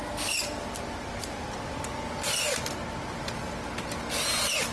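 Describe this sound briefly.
Cordless drill driving screws into a rattan patio chair's steel frame.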